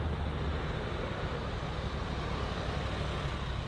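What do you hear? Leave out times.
Car engines running in street traffic, a steady low hum.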